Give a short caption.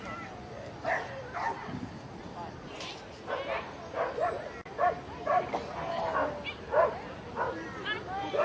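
A dog barking in short, sharp barks.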